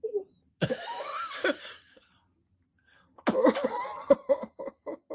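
Laughter, then a quick run of short pitched mouth pops, about five a second, made by two people imitating a fish's mouth.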